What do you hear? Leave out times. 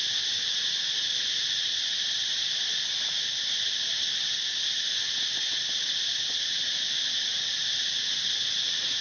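A steady, unbroken high-pitched insect chorus droning without change, with a fainter lower band beneath it.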